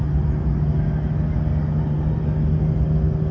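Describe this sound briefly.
Steady low rumble of distant traffic.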